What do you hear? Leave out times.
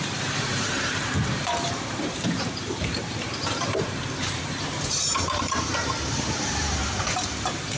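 Scattered metallic clicks and clinks of tools and parts as a mechanic works by hand on an autorickshaw engine.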